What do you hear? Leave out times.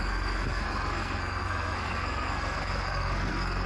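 John Deere wheel loader's diesel engine running close by, its low rumble rising and falling.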